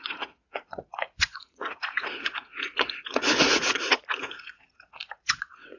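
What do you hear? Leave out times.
Close-up biting and chewing of a whole steamed Korean zucchini, in bursts of clicking mouth noises with short pauses between them.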